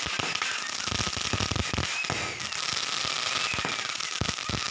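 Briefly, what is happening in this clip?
Fireworks going off in a dense run of crackling pops, with a few faint whistles that rise and fall.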